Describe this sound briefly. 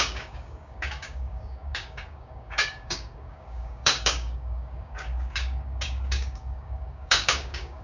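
Torque wrench clicking as the cylinder-head bolts of a 1.8 L VW four-cylinder are tightened to the first 40 foot-pound stage.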